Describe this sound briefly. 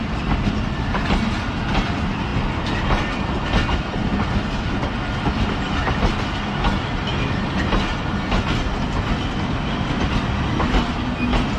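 Pakistan Railways passenger coaches rolling past a platform, their wheels clattering over the rail joints with frequent clicks and knocks.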